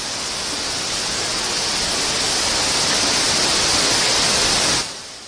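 Steady rushing hiss over a video-call microphone, with no voice in it. It grows slowly louder, then cuts off abruptly about four and a half seconds in.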